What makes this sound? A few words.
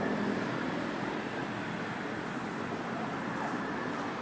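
traffic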